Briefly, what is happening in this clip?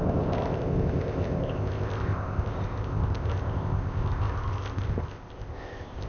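Wind rumbling on an action camera's microphone as a road bike is ridden beside a road with traffic.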